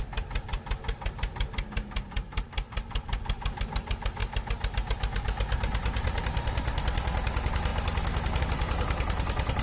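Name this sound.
tractor engine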